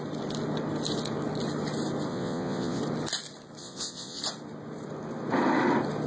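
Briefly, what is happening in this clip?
Dry, papery garlic skins crinkling and crackling as a garlic bulb is handled and pulled apart by hand.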